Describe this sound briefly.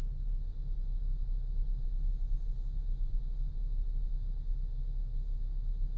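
Steady low rumble of a car's engine and tyres heard from inside the cabin while driving over an ice-glazed road.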